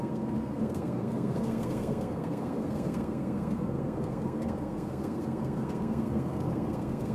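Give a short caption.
Car's engine and tyre noise heard from inside the cabin.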